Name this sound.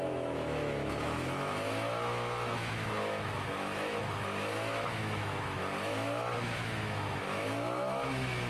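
scooter engine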